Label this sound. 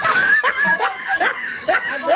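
laughter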